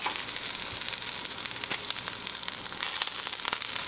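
Breaded fish pieces frying in hot oil in a stainless steel pan: a steady sizzle with many small crackling pops, as the fried-through pieces are lifted out.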